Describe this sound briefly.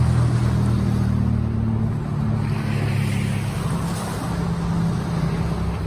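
Sea waves breaking and washing in, swelling and ebbing.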